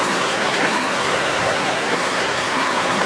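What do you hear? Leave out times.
Steady rush of a small mountain stream flowing over rocks.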